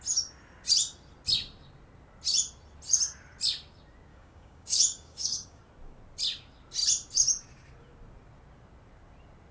Falmouth, Cornwall, UK - Birds in my garden
Gulls young and old in my back garden, slightly processed
Zoom H6n XY mic
12 January 2014, ~15:00